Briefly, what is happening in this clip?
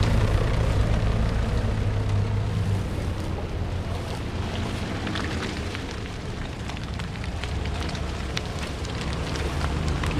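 Engines of off-road 4x4 SUVs running as they drive past one after another on a muddy track.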